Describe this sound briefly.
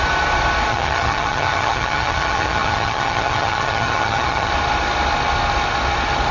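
Added cooling fan inside a Power Mac G4 Cube, driven by a CNC autonomous fan controller, running with a steady whir and hum. The controller is ramping the fan down as its temperature sensor cools after being heated.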